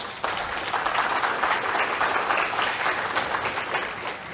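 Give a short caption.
Audience applauding.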